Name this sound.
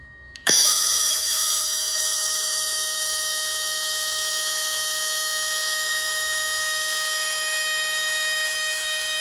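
laser welder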